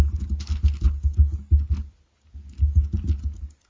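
Fingers typing in quick runs of dull taps, with a short pause about two seconds in, as someone searches for something on a device.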